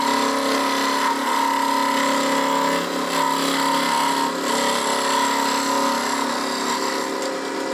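Bench scroll saw running steadily, its blade cutting through a melamine board, with a constant motor hum and a high whine.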